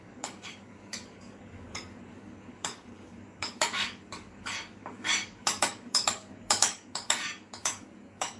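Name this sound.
spoon and bowl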